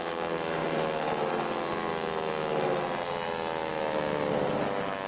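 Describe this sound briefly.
A formation of airplanes flying past with their engines droning loudly. Several engine pitches overlap and slowly fall as the aircraft pass.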